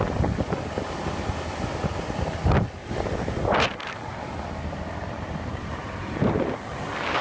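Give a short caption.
A boat under way: a steady engine rumble under wind buffeting the microphone and the wash of water.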